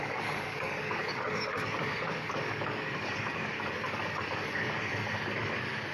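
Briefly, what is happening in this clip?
Kobelco SK200-8 Super XM hydraulic excavator running as it works, its diesel engine a steady low drone.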